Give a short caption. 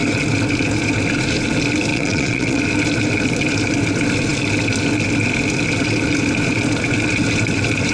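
Washing machine running, heard from inside the drum: a steady drone of the turning drum and motor with water rushing and splashing as it sprays in.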